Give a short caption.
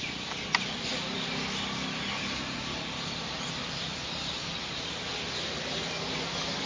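A large flock of small birds chirping and calling together at once, a dense, continuous chorus of overlapping twitters.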